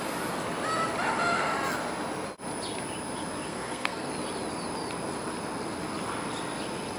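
Steady outdoor background hiss with a rooster crowing once about a second in. Faint short bird chirps follow, and the sound briefly cuts out between the crow and the chirps.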